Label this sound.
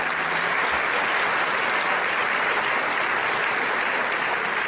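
applause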